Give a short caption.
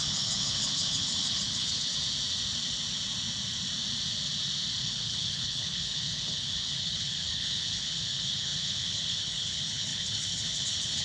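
Steady high-pitched insect drone, a cicada-like chorus that swells and eases slowly without a break, over a low rumble.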